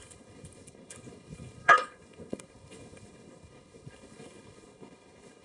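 Metal tongs knocking and scraping burning wood chunks in a steel wheel-rim fire pit, with one loud ringing clank about one and a half seconds in. Small crackles and clicks from the wood fire.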